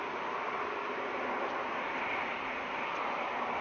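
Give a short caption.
Jet engines of a Boeing 747-8 freighter, four GEnx turbofans, running steadily at low taxi power: an even, continuous jet noise with a faint steady hum underneath.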